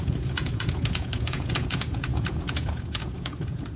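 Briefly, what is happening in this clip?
Wood fire burning on a log grate in a brick fireplace: irregular crackling and sharp pops from the burning logs over a low steady rumble of the flames.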